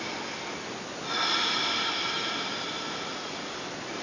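Slow breathing through the nose with a faint whistle: one long breath begins about a second in and fades near the end.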